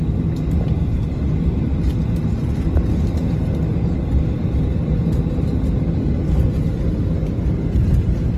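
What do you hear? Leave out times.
Cabin rumble of a Boeing 737-700 taxiing on the ground after landing, its CFM56-7B engines at idle.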